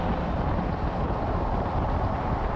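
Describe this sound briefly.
Car being driven on a race track at moderate speed: a steady mix of engine drone and road and wind noise picked up by a camera mounted on the car.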